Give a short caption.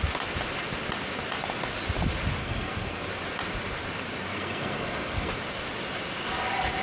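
Outdoor meadow ambience: a steady faint hiss with scattered sharp clicks at irregular moments and a few faint, short, high bird chirps.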